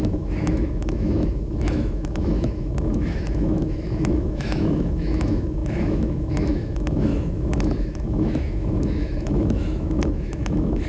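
Steady loud wind and road rumble on a bicycle-mounted camera as the road bike rides up the climb, with frequent light clicks through it.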